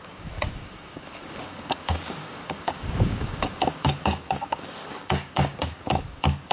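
Pliers clicking and knocking against a black plastic pot's rim as a stake is clamped onto it: irregular sharp clicks, sparse at first and then about two or three a second from about halfway.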